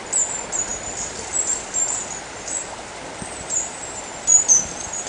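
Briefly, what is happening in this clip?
High, thin animal chirps and squeaks, many short ones coming irregularly, over a faint steady hiss.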